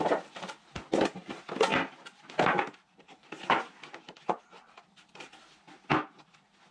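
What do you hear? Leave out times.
Handheld circular saw cutting through 2x6 lumber.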